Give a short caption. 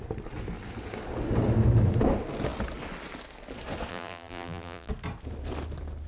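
Cardboard shipping boxes being opened and handled: irregular scraping and rustling of cardboard flaps.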